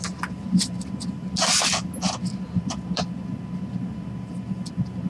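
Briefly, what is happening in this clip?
Trading cards being handled and sorted by hand: scattered light clicks and taps of cards against each other.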